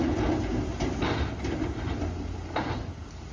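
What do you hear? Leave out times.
Heavy diesel earthmoving machinery running with a steady low engine drone.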